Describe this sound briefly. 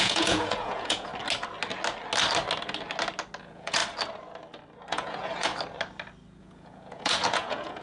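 Hand-built wooden pinball machine being played: flippers clacking and a metal ball knocking and rolling around the wooden playfield. The clacks come in quick runs with short pauses between them.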